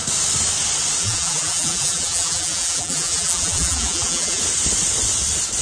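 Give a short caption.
Airless paint sprayer gun with a 517 tip atomising mist-coat paint onto a ceiling: a steady hiss that dips briefly now and then.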